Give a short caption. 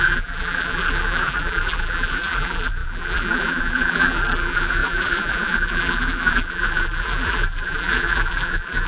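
KTM dirt bike engine running under way at riding speed, the revs rising and falling with the throttle, with brief dips in the sound now and then.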